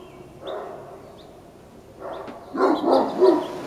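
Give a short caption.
Great Pyrenees dogs barking in six bouts of quick barks with short pauses between them, part of a barking spell that goes on for long periods with no apparent provocation.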